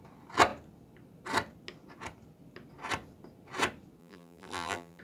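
Flat carving chisel pushed by hand into the end grain of a wooden block, about six short, crisp cuts less than a second apart, paring high spots off the base so the block stands level.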